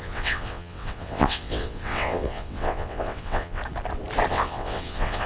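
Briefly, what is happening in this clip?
Close-miked eating by hand: biting into and chewing fried chicken lollipops and mouthfuls of curry and fried rice, with crunching and many small irregular clicks of the mouth and food.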